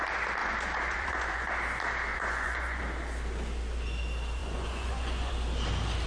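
Spectators applauding a won point in a table tennis arena, scattered sharp claps that die away about two and a half seconds in, over a steady low hum from the hall.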